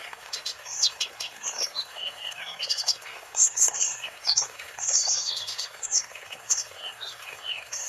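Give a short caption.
Tledekan gunung, a blue flycatcher, singing a continuous stream of fast, high twittering phrases, chirps and trills with no pause, over a steady faint hiss.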